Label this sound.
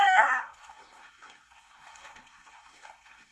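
rooster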